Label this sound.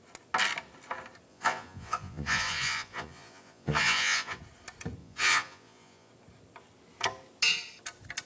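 heat shield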